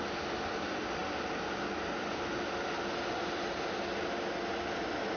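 Isuzu Giga road sweeper truck running, a loud steady machine drone with a constant low hum, while its rear debris hopper is raised hydraulically for tipping.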